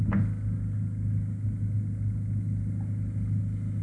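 Steady low-pitched hum, with one short click shortly after the start.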